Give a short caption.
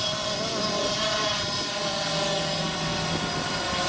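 DJI Phantom 2 Vision quadcopter's four electric motors and propellers spinning up.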